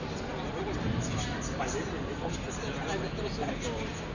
stuttgart, königstr, shopping zone
walking in the shopping zone in the aearly evening, passengers and the sound of tvs broadcasting the soccer masters
soundmap d - social ambiences and topographic field recordings